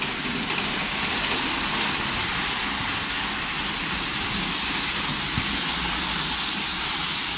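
Model trains running on a layout: a steady rushing hiss of small wheels on rails and their little motors.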